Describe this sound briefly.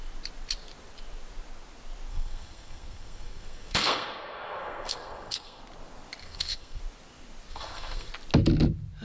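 Llama XV Especial .22 LR pistol firing a string of shots at an uneven pace, sometimes two in quick succession.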